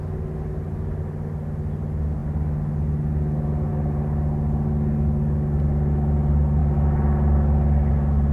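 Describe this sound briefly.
Class 37 diesel locomotives' English Electric V12 engines droning steadily as they haul a railhead treatment train, growing louder as the train approaches.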